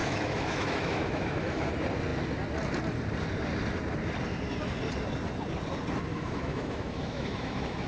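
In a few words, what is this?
snowmobile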